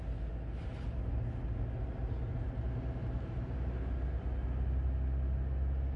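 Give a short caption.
Car engine and road noise inside a moving car's cabin: a steady low engine drone with tyre noise.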